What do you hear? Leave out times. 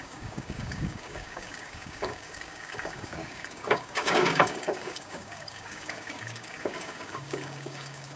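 Knife and hands working a raw carp fillet on a plastic cutting board as the skin is cut away: scattered small wet clicks, scrapes and knocks.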